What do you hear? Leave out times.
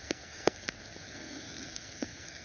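Oil sizzling faintly under bannock dough frying in a cast iron pan over campfire coals.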